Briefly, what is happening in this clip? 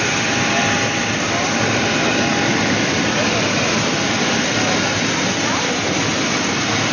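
Aircraft auxiliary power unit running on the ramp.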